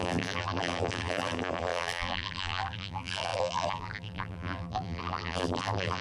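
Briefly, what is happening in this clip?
Hands and a freshly gutted squirrel carcass being swished and splashed in river water to rinse them, in three spells of splashing with short pauses between.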